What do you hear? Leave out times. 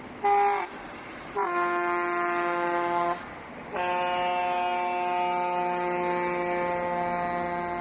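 Tractor horns honking.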